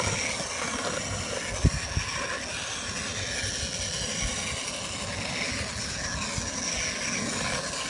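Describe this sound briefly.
Electric motor and gear drive of an HSP Kulak RC rock crawler running as it crawls over gravel and dirt.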